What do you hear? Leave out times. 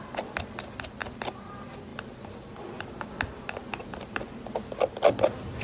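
Palette knife scraping and tapping cold wax and oil paint onto a small canvas: a run of faint clicks and scratches.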